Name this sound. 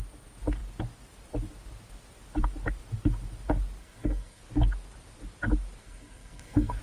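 kayak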